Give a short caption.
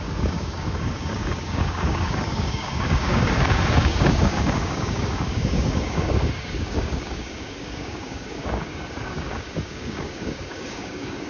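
GWR Hitachi bi-mode Intercity Express Train pulling away under its underfloor diesel engines, with its wheels rumbling on the track.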